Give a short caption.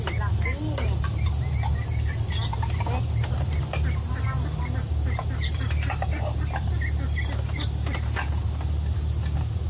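Insects chirring steadily in a high pitch, over a low steady hum, with a few sharp clicks and taps scattered through.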